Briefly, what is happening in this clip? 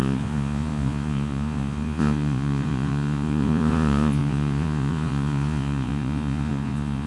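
Motorcycle engine running on the road.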